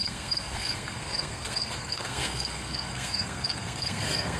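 A cricket chirping steadily, about three short high chirps a second, with one soft click about two seconds in.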